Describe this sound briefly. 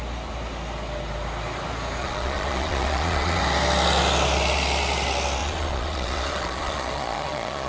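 City bus pulling away from a stop.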